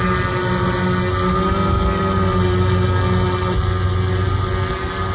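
Fan-boat drone's air propeller and motor giving a faint, steady hum that slowly fades as the boat moves away.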